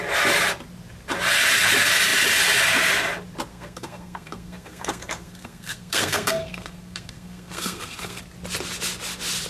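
Water-activated paper tape being pulled out of a manual gummed-tape dispenser: a loud dragging scrape of about two seconds as the strip is drawn over the wetting brush, then a few sharp clicks and more rubbing as the strip is torn off and smoothed by hand onto a cardboard box.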